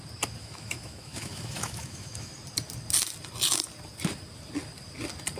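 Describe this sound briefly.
Close-up eating sounds: fingers handling leaves and food, chewing and scattered sharp crunches.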